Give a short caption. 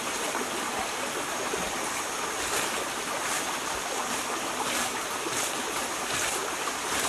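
Steady rush of flowing stream water.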